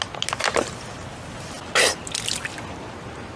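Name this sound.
water bottle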